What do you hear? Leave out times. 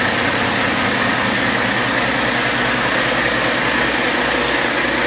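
Volvo D13M inline-six diesel engine running steadily on a test stand, its speed and loudness holding even throughout, during a test run of a used engine.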